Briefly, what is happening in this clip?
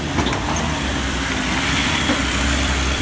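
Engine of a heavily loaded cab-over pickup truck holding a steady note as it climbs a rough gravel slope. It grows louder as the truck comes close and passes.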